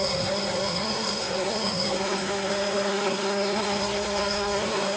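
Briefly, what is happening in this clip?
Quadcopter drone's motors and propellers humming steadily: a constant whine of several held tones over a hiss.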